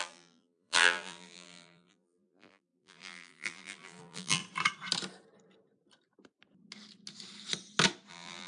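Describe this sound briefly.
Tech Deck fingerboard's small wheels rolling over a tabletop and plastic ramps, with sharp clacks as the board pops and lands.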